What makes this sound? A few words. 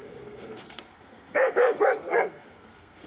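dog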